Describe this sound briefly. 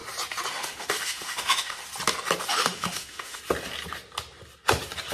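Small kraft cardboard box being handled and opened by hand: rustling, scraping and light tapping.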